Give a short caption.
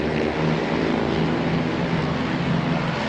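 Several speedway racing quads' engines running hard as the quads race round the track, the mixed engine notes rising and falling together through the corners and straights.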